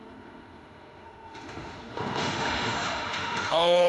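Storm-force wind: a faint low hum at first, then a rushing wind noise that rises about one and a half seconds in and grows louder after two seconds. A voice cries out, falling in pitch, near the end.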